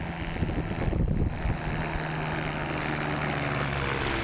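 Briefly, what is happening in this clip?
Kolb Mark III ultralight's engine and propeller droning as it comes in low to land, growing louder and dropping in pitch as it passes close by.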